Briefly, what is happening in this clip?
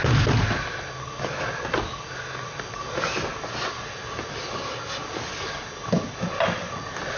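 A thrown jiu-jitsu partner hitting the mat in a breakfall.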